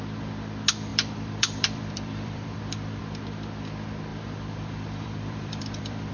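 Steady low machine hum with a pulsing rumble underneath. About half a second in come four sharp metallic clicks in quick succession, then a few fainter ticks, from a long torque wrench being worked on a diesel engine's connecting-rod cap bolts.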